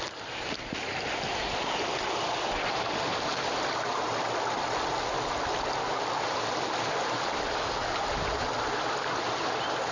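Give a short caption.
Small woodland brook babbling over mossy rocks, a steady rush of running water.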